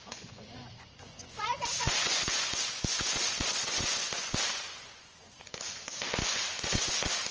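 Ground fountain firework spraying sparks: a loud hiss full of sharp crackles that dies down twice and flares up again.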